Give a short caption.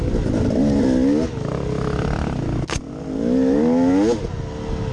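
2015 KTM 250 XC's two-stroke engine being ridden on a dirt trail.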